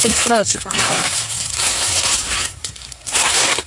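Clear plastic wrap over boxed jewellery sets crinkling as they are handled and shifted, loudest near the end. A voice speaks briefly near the start.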